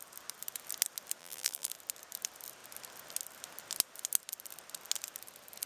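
Wood campfire crackling, with irregular sharp pops from the burning logs: one loud pop right at the start and another a little past midway.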